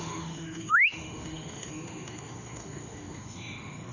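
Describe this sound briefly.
A person whistling four short rising whistles.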